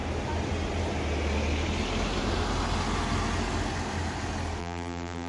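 Articulated city bus's engine running as the bus pulls away, a steady low drone that eases off a little near the end.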